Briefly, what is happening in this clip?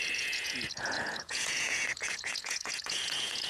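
Cinnamon sticks rubbed and scraped against long hair, making a rapid, dense crackling.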